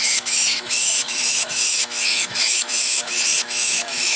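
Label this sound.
rasping pulse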